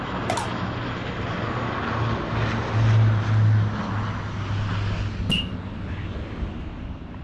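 Distant jet airliner passing over the airport, a steady rushing roar with a low hum that swells for a second or two midway. Two sharp clicks cut in, once early and once a little past halfway.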